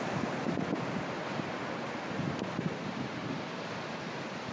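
Ocean surf breaking on a sandy beach with wind buffeting the microphone, a steady rushing noise. Two pairs of short, sharp thumps stand out, about a second in and again midway.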